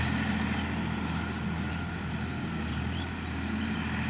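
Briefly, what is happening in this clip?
Sonalika DI-50 RX tractor's diesel engine running steadily under load while working a rear-mounted rotary tiller through soil.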